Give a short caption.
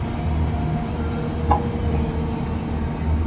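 Hyundai crawler excavator's diesel engine running under digging load, with a deep pulsing rumble and a steady whine.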